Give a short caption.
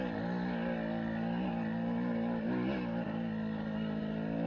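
Husqvarna TE300i two-stroke enduro motorcycle engine revving up and down under constant throttle changes while riding a rough trail, its pitch rising and falling again and again.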